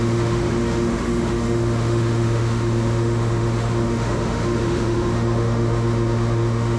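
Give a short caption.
Hustler Trimstar 52-inch walk-behind mower's engine running steadily during mowing, a constant hum with only slight dips in its low note now and then.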